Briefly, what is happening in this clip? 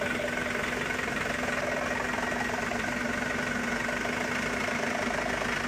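Heavy diesel engine running steadily.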